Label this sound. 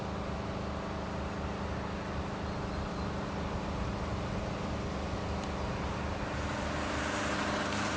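excavator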